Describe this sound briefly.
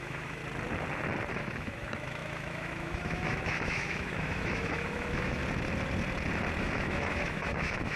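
Racing kart's engine heard from on board under throttle. Its pitch rises along each straight and drops back for the corners several times.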